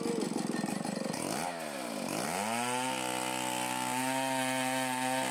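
Two-stroke chainsaw just started, running unevenly at low speed, then about one and a half seconds in it dips and revs up to a steady high full-throttle speed that holds with small dips in pitch.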